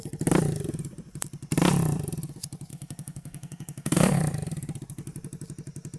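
Jawa 42's single-cylinder engine running on short open free-flow bend pipes with the stock silencers removed, quite loud. It idles with a fast, even pulsing beat and is blipped three times, each rev jumping up sharply and falling back to idle.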